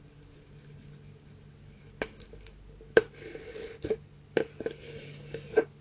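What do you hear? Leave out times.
Paper being handled and rubbed as glued paper is smoothed down on card.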